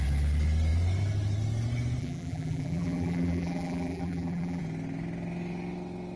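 Classic first-generation Ford Mustang coupe's engine accelerating away, its pitch climbing, dropping at a gear change about three and a half seconds in, then climbing again as the car fades into the distance.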